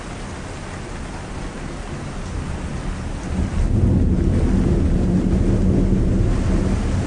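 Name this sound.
thunderstorm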